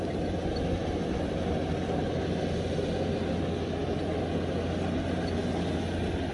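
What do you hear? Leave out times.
Kubota DC-105X combine harvester's diesel engine running steadily as the machine cuts and threshes rice, a continuous drone that grows louder as it comes closer.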